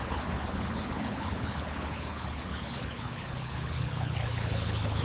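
Shallow stream water rushing steadily over stones around the wader's legs and basket, with a faint high insect trill above it.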